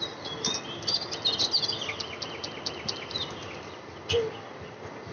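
Birds chirping in the background, then near the end a single sharp snap as a slingshot with a TheraBand Gold flat band set, drawn to a half-butterfly stretch, is released and fires its shot.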